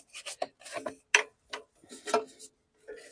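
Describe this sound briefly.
Small stiff brush scrubbing a lawn mower's plastic wheel in short rasping strokes.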